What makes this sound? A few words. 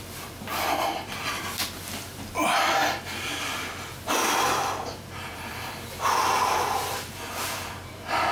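breathing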